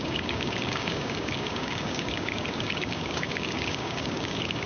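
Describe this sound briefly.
Steady rushing water of a hill stream: an even, unbroken hiss.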